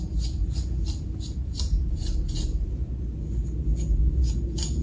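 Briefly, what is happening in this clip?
A wide-tooth comb raked again and again through a curly afro wig's hair to fluff it out.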